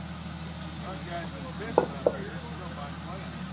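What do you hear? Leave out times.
Off-road vehicle engine idling steadily.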